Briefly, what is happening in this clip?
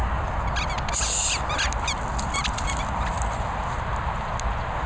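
A dog's rubber squeaky toy squeaking as the dog bites it.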